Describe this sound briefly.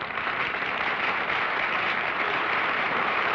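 Studio audience applauding, breaking out at once and holding steady.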